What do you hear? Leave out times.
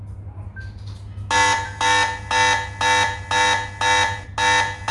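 A rugged smartphone's built-in alarm app sounding through its loudspeaker.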